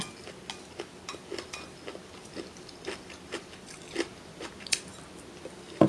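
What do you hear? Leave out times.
A person chewing a mouthful of rice noodles close to the microphone, with many small mouth clicks and a few sharper clicks.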